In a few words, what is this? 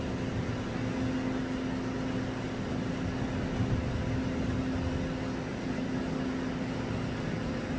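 electric train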